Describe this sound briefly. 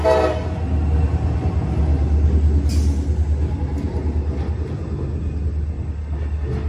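Diesel locomotive horn.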